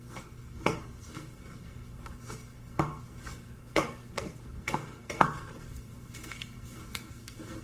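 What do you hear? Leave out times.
Broom handle wrapped in a lint-free cloth being run through the cam bearings of a small-block Ford engine block, giving scattered wooden knocks and light rubbing.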